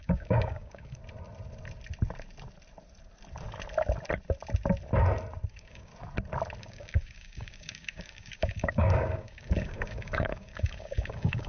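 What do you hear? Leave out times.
Underwater sound picked up by a diver's camera.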